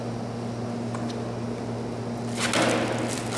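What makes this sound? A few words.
performer movements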